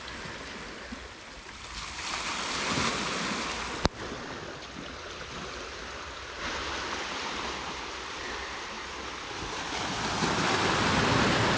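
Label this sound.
ocean waves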